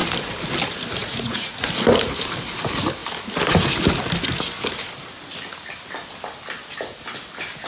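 Torn cardboard box being handled, rustling and scraping as a hand reaches in, with a sharp knock about one and a half seconds in and another burst of knocks around four seconds. After that, lighter scattered taps and scuffles.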